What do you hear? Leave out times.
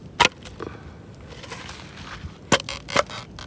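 Sharp cracks from a charred bamboo cooking tube as a knife blade is levered into it to split it open after roasting. There are about six separate cracks.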